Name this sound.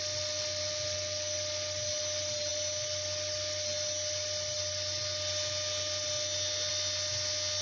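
rotary tool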